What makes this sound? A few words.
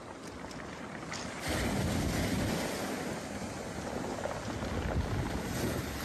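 ocean waves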